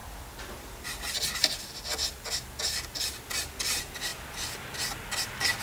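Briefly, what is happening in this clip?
Small stiff brush scrubbing dry charcoal powder onto a styrene plastic model building's roof in quick back-and-forth scratchy strokes.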